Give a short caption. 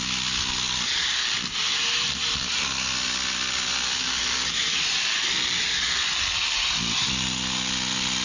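Handheld electric power tool running hard against an old concrete foundation, its motor pitch sagging and recovering over and over as it bites into the concrete.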